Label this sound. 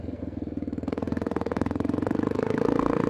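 motorcycle engine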